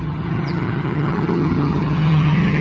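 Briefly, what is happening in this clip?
Road traffic passing on a busy street.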